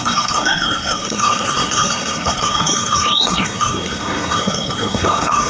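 A penned flock of sheep with bells clinking steadily, and a single rising-and-falling bleat about three and a half seconds in.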